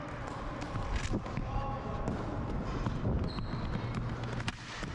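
Cosom floor hockey play: scattered sharp knocks of sticks and ball on the floor, a handful in a few seconds, over the faint calls of players.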